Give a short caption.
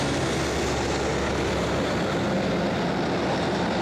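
Kurganets-25 tracked armoured vehicles driving past in a column: a loud, steady din of engines and tracks.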